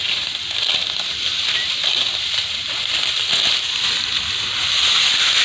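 Dry ripe wheat stalks being cut by hand close to the ground: three crisp, crackling cuts a little over a second apart, then a longer rustle of dry straw near the end as the cut armful is gathered and lifted.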